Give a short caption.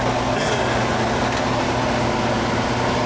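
Steady hum of running machinery, a low drone with a higher tone over it, typical of a fan or air-conditioning unit.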